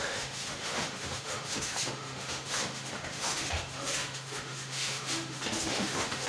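Close-quarters boxing sparring in a small, echoing room: irregular gloved blows and knocks with feet scuffing on the bare floor, over whimpering cries.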